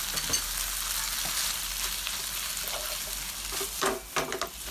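Garlic scapes and scrambled egg sizzling in a hot wok while a wooden spatula stirs and tosses them, with a few louder strokes of the spatula against the wok near the end.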